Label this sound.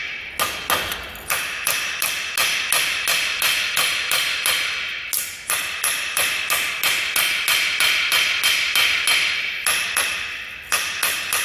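hammer and anvil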